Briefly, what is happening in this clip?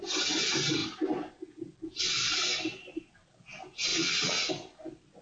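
Vinyl inflatable raft being blown up by mouth.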